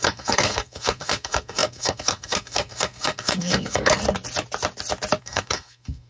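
A deck of tarot cards shuffled by hand: a fast run of card snaps, about five or six a second, that stops about five and a half seconds in.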